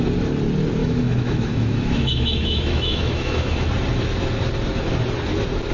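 Motorcycle engine running while riding, with steady road and wind rumble on the microphone; a short high-pitched tone sounds about two seconds in.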